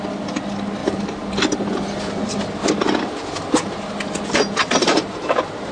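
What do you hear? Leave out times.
Steady electrical hum from a TIG welding setup, with sharp metallic clicks and clinks as stainless-steel diffusion pump parts are handled and clamped for welding.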